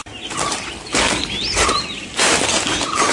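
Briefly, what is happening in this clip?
Footsteps crunching through dry fallen leaves, about seven irregular steps, with small birds chirping faintly behind.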